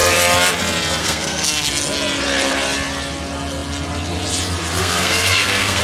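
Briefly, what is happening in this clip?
MotoGP racing motorcycle engines running at high revs as the bikes pass, their pitches gliding up and down, over the steady low drone of a helicopter overhead.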